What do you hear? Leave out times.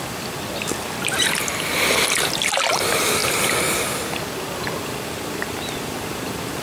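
A fishing pole swung out to cast.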